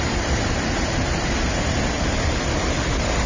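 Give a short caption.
Waterfall on a mountain stream: a steady, even rush of falling water pouring onto rocks and tumbling down the rocky streambed below.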